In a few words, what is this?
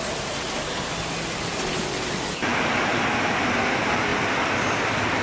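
rain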